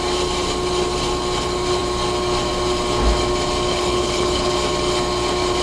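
Brake lathe running steadily with an even whine, its cutting tool taking a slow, fine finishing cut on a hubless brake rotor. It runs smoothly with no strange noises.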